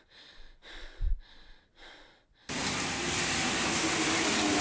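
A series of short hiss-like bursts, then, just past halfway, a sudden start of the steady noise of a Paris Métro train running, with a low whine from its motors.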